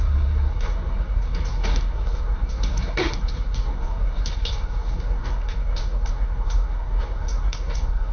Utena, Lithuania, abandoned soviet barrack
raindrops in abandoned soviet barracks